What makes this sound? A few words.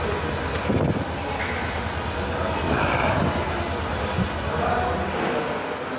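voice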